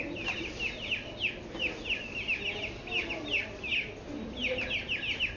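Chicks peeping: a rapid, continuous string of short, high, falling cheeps, several a second. Lower clucking from chickens runs underneath.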